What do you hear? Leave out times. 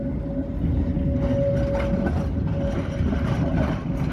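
Articulated Tatra tram passing close and moving off.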